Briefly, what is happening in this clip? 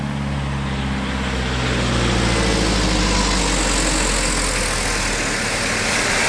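Road traffic on a street.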